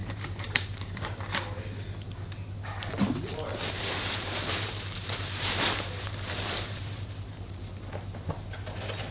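A thin plastic bag being handled and crinkled, loudest and densest from about three and a half to seven seconds in, with light rustles and clicks around it.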